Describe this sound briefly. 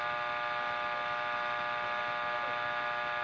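A small engine running at a steady speed, a drone with an unchanging pitch throughout.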